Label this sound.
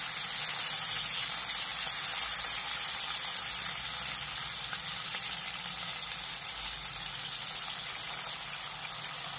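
frying meat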